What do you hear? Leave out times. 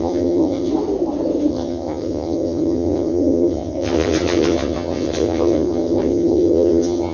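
A flock of Körös tumbler pigeon cocks cooing continuously, with many calls overlapping. Short, sharp clicks come at irregular intervals.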